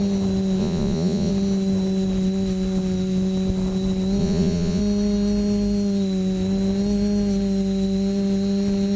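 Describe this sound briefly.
TBS Discovery quadcopter's electric motors and propellers droning steadily as heard from its onboard GoPro, the pitch stepping slightly up and down a few times with throttle changes, over a thin high whine.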